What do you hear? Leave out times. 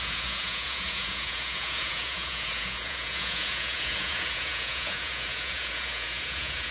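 Turnips, leeks and cloves sizzling in a butter alternative in a stainless steel skillet, stirred with a spatula.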